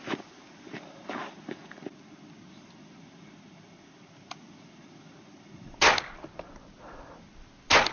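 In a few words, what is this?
gunshot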